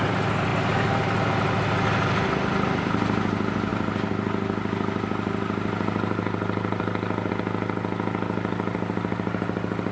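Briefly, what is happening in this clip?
Scania V8 truck engine with an open-pipe exhaust running at steady cruising revs, heard from inside a car driving alongside the truck.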